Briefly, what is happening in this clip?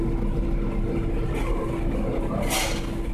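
Steady mechanical hum with a constant low tone.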